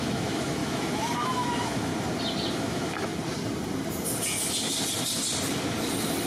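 Outdoor ambience: a steady low background rush, with a brief faint call about a second in and a high, rapidly pulsing buzz for about two seconds from around four seconds in.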